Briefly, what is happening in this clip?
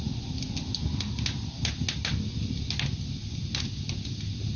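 Wood fire crackling and popping in a fireplace.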